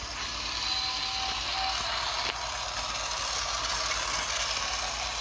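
Battery-powered Fisher-Price GeoTrax toy locomotive running along plastic track: a steady whir from its small electric motor and gears.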